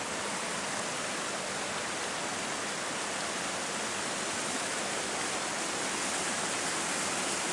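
Waterfall pouring into a rocky plunge pool, a steady rushing of water that holds even throughout.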